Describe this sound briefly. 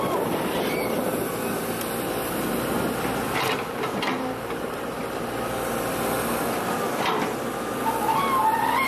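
Kobelco crawler excavator's diesel engine running steadily under working load as it digs soil and swings it into a small dump truck, with a few sharp knocks and a couple of short squeaks along the way.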